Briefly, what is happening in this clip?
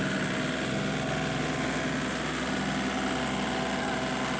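Small Kubota compact tractor's diesel engine running steadily under load as it pulls a tillage implement through flooded paddy mud.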